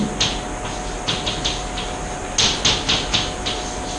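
Chalk writing on a blackboard: a series of short, sharp taps and scratches, strongest in a quick run of strokes a little past halfway.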